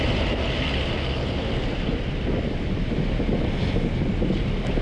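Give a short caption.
Heritage electric train running, a steady rumble of wheels on the track heard from an open cab window.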